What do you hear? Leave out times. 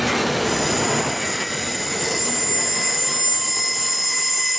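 Intermodal freight cars rolling past on steel wheels, a loud steady rumble with wheels squealing in high, steady tones at several pitches.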